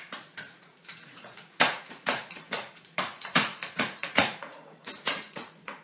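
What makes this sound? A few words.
pastry roller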